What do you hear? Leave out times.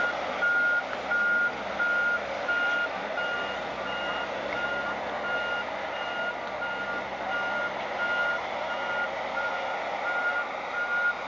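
Snow groomer's reversing alarm beeping over and over above the running engine, as the machine works back and forth pushing snow.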